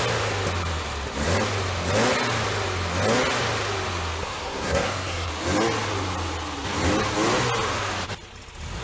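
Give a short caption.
1966 VW Type 3 Fastback's air-cooled flat-four (a 1776 rebuild) revved up and down in repeated throttle blips at the tailpipe.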